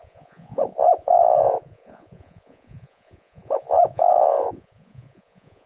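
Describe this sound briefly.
Spotted dove cooing.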